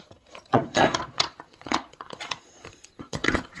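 A drinking glass is handled and set down on a cluttered wooden table: a series of short knocks and clinks, the loudest about a second in.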